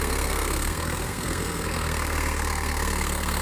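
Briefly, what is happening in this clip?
Mahindra tractor diesel engines running while a rear leveling blade is worked through loose sandy soil.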